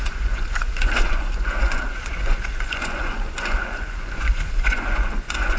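Racing eight-oared rowing shell underway: repeated clicks and knocks from the oars working in their oarlocks and the blades in the water, over a steady low rumble.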